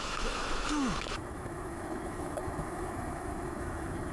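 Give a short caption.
Whitewater rushing and churning around a cataraft running a rapid, a steady loud wash.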